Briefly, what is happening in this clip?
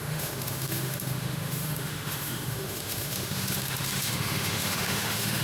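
Thin plastic bag crinkling and crackling in irregular bursts as it is wrapped and tied by hand around a cutting's root ball, over a low steady hum.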